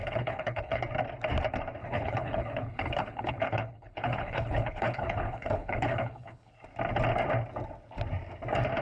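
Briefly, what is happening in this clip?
Wire box-style crab trap rattling and knocking underwater as a sea lion tugs at the bait inside it, heard muffled through a GoPro housing.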